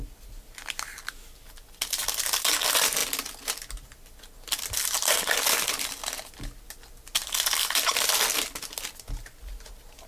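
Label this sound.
foil wrapper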